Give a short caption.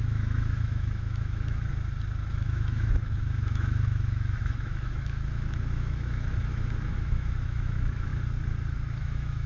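ATV engine running steadily under way, a constant low drone with small rises and falls in level.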